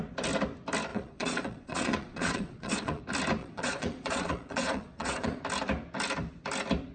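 Ratchet wrench clicking in a steady rhythm, about twice a second, as it is swung back and forth to tighten a steel towbar mounting bolt and pull the bracket into shape.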